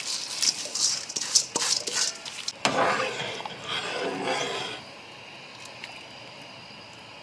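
Soaked raw rice being tipped and scraped from a metal bowl into a pot of boiling water, splashing for about three seconds.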